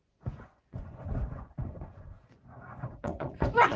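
Rustling and bumping, then a few sharp knocks near the end.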